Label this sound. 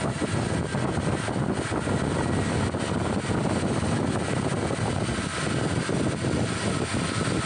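cutting torch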